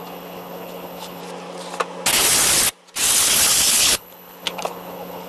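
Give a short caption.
Wood lathe running with a steady whine while a spinning spindle is hand-sanded.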